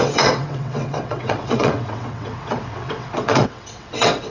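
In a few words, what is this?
metal bracket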